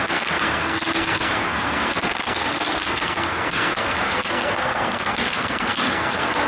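Plastic bags of soil crinkling and rustling as they are handled and emptied into wooden bins of loose dirt, in an irregular run of short crackles with one sharper tick about three and a half seconds in.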